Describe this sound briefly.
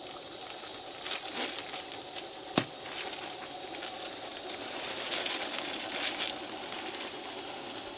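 Camp gear being handled in the dark: crinkling and rustling, as of plastic bags, over a steady hiss.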